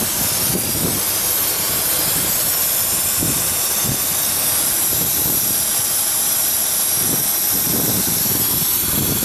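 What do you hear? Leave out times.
Car engine running on a GEET fuel-processor setup, idling steadily, with a strong steady hiss over it.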